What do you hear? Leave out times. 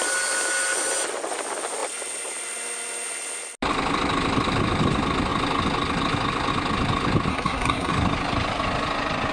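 Sinotruk Howo dump truck's diesel engine running with its tipper body raised hydraulically.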